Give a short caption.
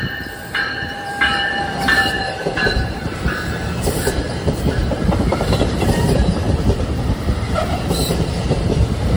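NJ Transit commuter train of multilevel coaches approaching and passing close by.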